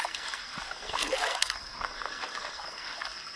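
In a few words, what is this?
water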